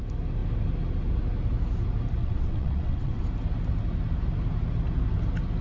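Steady low rumble of outdoor background noise, fading in over the first half-second, with a few faint ticks.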